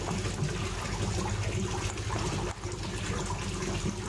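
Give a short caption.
Plastic spatula scraping and mashing thick bait dough against a stainless steel bowl, in irregular strokes, over a steady rushing noise that runs on unchanged.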